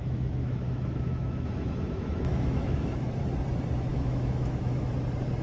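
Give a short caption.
Steady airliner cabin drone: jet engine and airflow noise with a constant low hum, unchanging throughout.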